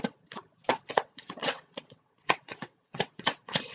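A deck of tarot cards being shuffled by hand: a quiet, irregular run of quick card snaps and clicks, several a second.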